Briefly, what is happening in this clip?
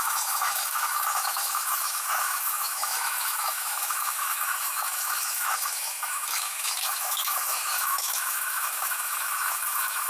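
Kitchen tap running into a stainless steel sink as plastic and metal shredder parts are scrubbed with a sponge under the stream.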